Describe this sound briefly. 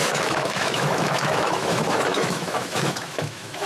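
A flat shovel scraping along a hard floor and scooping mixed rubbish, which clatters, crinkles and clinks as it is shovelled up and tipped into a bin, with a few brief pauses.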